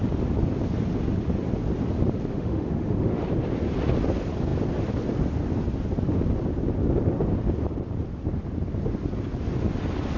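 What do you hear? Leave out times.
Wind buffeting the microphone over surf washing against jetty rocks, with the wash swelling and falling several times.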